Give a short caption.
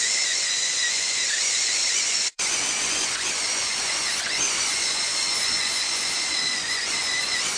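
Handheld electric diamond core drill, water-fed, grinding a hole into a soft rock wall: a steady high whine with a wavering squeal. It breaks off abruptly a few times.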